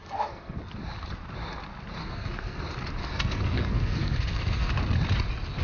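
Wind rushing over the camera microphone and mountain bike tyres rolling over a dirt trail, growing steadily louder as the bike picks up speed downhill, with occasional clicks and rattles from the bike.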